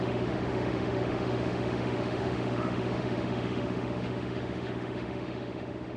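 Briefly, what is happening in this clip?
Small fishing boat's engine running with a steady, even drone over the sea's hiss, with a few faint high bird chirps.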